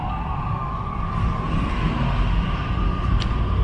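Distant emergency-vehicle siren wailing. Its pitch slides down, jumps up just after the start and then holds nearly steady. A steady low rumble runs underneath.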